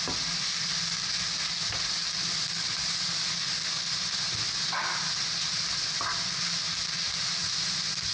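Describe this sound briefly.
Onion and spice masala frying in oil in a pan with a faint steady sizzle. It is stirred with a spatula that scrapes and knocks against the pan a few times.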